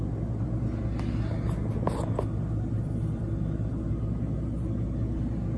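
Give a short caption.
Steady low background rumble.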